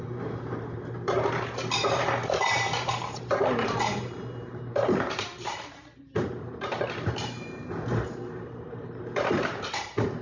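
Ice cubes clattering and clinking into a cup in several loud bursts, with ringing clinks, over a steady low hum that stops about six seconds in.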